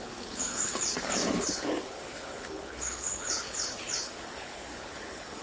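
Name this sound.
chirping animal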